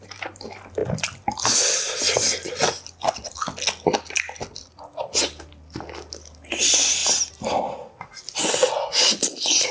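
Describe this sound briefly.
Close-miked eating sounds of a man chewing braised pork back ribs and kimchi: wet smacking, chewing and sucking of meat off the bone.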